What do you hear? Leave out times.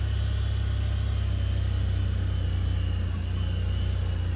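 A vehicle driving along a rough dirt track: steady engine and drivetrain noise with a strong low rumble and a whine that rises and falls slightly in pitch.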